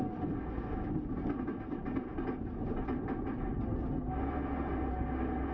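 Cockpit sound of a Porsche race car: the engine note drops at the start as the car slows, then a few seconds of rapid knocking and rattling clatter. About two-thirds of the way in, the engine settles to a steady tone over a low rumble.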